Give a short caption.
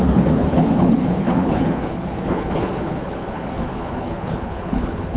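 Tram running along its track, heard from inside the car.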